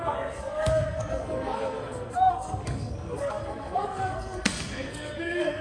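Volleyball struck by hand several times in a gym, sharp smacks about half a second in and a louder one near the end, under players' calls and spectators' voices echoing in the hall.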